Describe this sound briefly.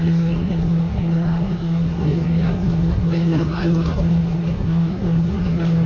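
Steady drone inside a parked Airbus A340-300's cabin: one low, even hum that doesn't change, with faint passenger talk in the background.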